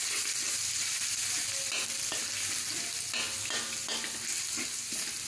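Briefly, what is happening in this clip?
Chopped garlic sizzling in oil in a hot wok, a steady hiss.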